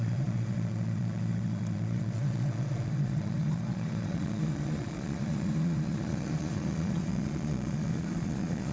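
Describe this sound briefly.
Boeing 737-200's Pratt & Whitney JT8D turbofan engines heard from inside the cabin, running steadily at low power with a deep hum.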